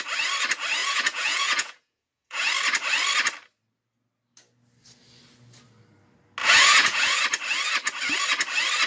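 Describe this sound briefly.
GY6 150cc single-cylinder scooter engine being turned over by its electric starter, powered through a makeshift jumper-wire hookup from the battery.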